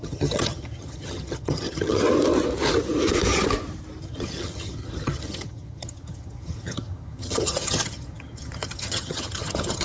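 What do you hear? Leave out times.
Cardboard box being opened and unpacked: irregular tearing, scraping and crinkling of cardboard and plastic wrapping.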